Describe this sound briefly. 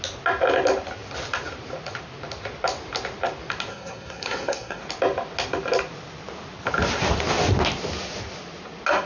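Irregular small clicks and taps as a screwdriver works on a Rega tonearm and its metal parts are handled.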